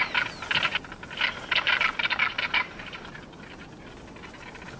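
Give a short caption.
Crested caracaras calling in bursts of quick, rattling notes.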